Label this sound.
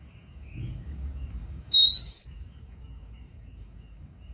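magpie-robin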